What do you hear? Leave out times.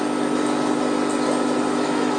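Steady hum of running aquarium equipment over a haze of water noise.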